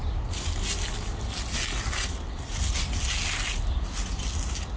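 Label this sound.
plastic bag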